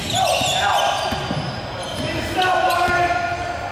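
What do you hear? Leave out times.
A basketball dribbled on a hardwood gym floor, each bounce echoing in the large hall, with short squeaks from sneakers on the court and voices around it.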